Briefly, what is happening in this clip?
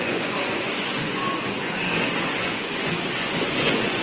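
Steady rushing noise of tropical-storm wind and water, with wind buffeting the microphone.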